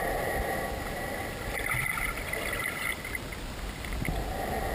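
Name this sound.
kayak paddle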